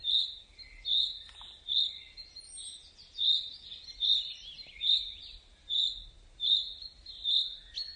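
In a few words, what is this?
chaffinch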